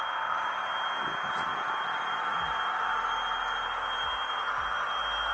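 Steady diesel engine sound from a Hornby HST model's HM7000 sound decoder, played through the model's small onboard speaker as the train runs, with a thin steady high tone over it. A low rumble comes in about halfway through.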